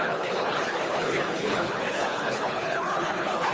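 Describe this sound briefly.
Many people talking at once in small groups, a steady overlapping babble of voices with no single speaker standing out.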